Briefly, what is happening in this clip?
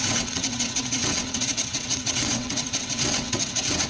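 A Facit CA1-13 electromechanical calculator running a multiplication.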